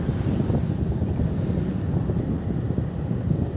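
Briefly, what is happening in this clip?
Motorcycle running along a road at a steady pace, with engine and road rumble and wind on the microphone.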